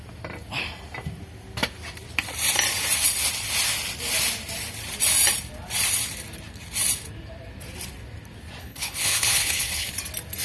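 Plastic bag rustling around a bundle of metal welding rods being handled, in repeated scratchy bursts, after a few sharp clicks near the start, over a faint low steady hum.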